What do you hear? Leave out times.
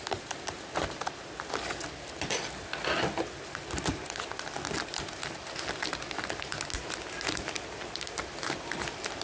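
Digimon trading cards handled and slid over one another by hand.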